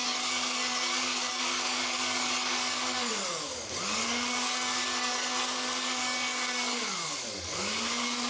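Electric mixer grinder with a stainless steel jar, grinding mint and coriander with yogurt and a little water into a wet chutney. The motor runs with a steady hum in three bursts: about three seconds in and again about seven seconds in, its pitch sags as it slows, then climbs back as it speeds up again. It stops just before the end.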